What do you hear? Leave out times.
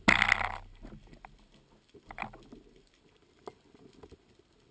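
Underwater knocks, clicks and rushes of water picked up by a camera mounted on a wooden speargun as the gun is handled.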